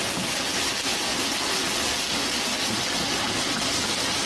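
Water jets of a ground-level plaza fountain spraying and splashing onto the paving: a steady, even hiss.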